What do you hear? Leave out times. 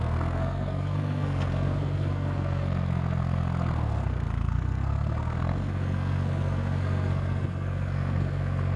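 Kubota L39 tractor's three-cylinder diesel engine running steadily.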